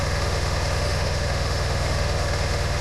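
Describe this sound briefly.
Mercedes-AMG C63 V8 cold start through an Armytrix valvetronic aftermarket exhaust.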